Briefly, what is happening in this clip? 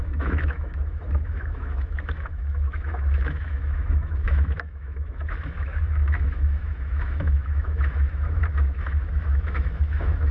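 Wind buffeting the microphone of a camera on a catamaran under sail at speed, as a constant heavy rumble, over water rushing along the hull with frequent irregular splashes of spray.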